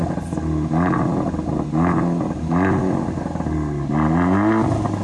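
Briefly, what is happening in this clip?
Kia Soul engine revved through an aftermarket exhaust with a vacuum-operated valve.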